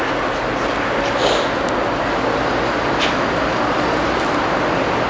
Soundscapes > Urban
Old recording, made probably with phone, during my 2015 January work commute. Part 6: My train This is the moment when my train arrives. You can hear it comming and some loud PA.
train, public